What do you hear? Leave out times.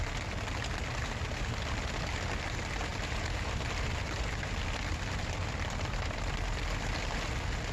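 Steady rain falling: a constant hiss flecked with the ticks of individual drops, over a low rumble.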